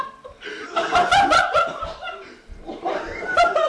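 A group of young men laughing in two bursts, with a few words mixed in.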